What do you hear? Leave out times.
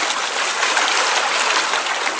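Steady rushing noise of running water, rising and falling gently in level.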